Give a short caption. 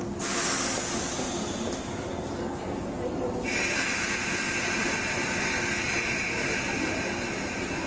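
A stopped JR 185 series electric train humming steadily at the platform.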